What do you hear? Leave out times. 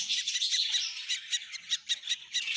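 Nestling birds' begging calls.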